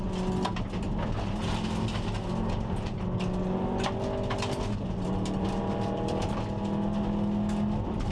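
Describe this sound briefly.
Turbocharged flat-four engine of a 2002 Subaru Impreza rally wagon, heard from inside the cabin at full stage pace. Its pitch repeatedly rises and drops as it pulls through the gears. Gravel hisses under the tyres and stones click against the underbody throughout.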